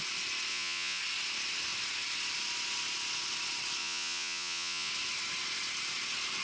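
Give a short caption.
Rental go-kart engine running hard at speed.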